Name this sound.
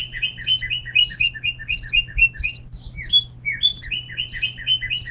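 bird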